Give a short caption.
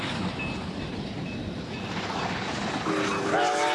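Steam locomotive hauling passenger cars at speed: a fast, steady exhaust beat mixed with wheels clicking over the rail joints.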